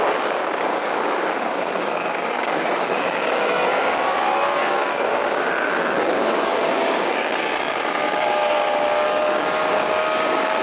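Sport motorcycle engine running at high revs in third gear, heard onboard under heavy wind rush. The engine note holds fairly steady, rising and dipping slightly with the throttle through a long fast bend.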